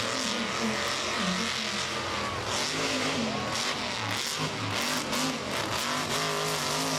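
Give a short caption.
Monster truck engines revving hard as the trucks drive the course, the pitch rising and falling over and over above a heavy roar.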